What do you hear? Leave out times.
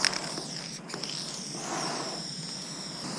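Aerosol spray-paint can hissing in bursts, among scattered clicks and knocks.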